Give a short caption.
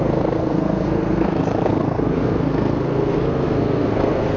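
City street traffic: a steady rumble of vehicles idling and passing at an intersection.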